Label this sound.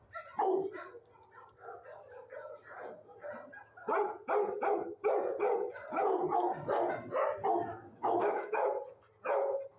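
dog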